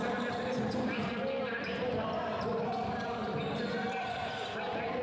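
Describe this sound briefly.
Basketball bouncing on a hardwood gym floor during play, amid the voices of players and spectators, with the echo of a large gym.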